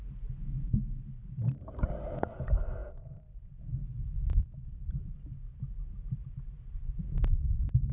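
Water moving around an underwater camera's waterproof housing, heard as a muffled low rumble with uneven thudding. Scattered sharp clicks run through it, and a brief muffled mid-pitched sound comes about two seconds in.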